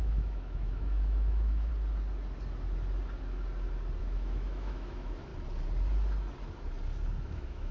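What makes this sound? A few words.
jeep engine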